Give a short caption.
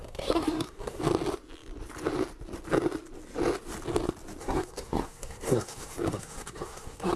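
Refrozen ice chunks coated in matcha powder being bitten and chewed close to a clip-on microphone: many crisp crunches in quick succession.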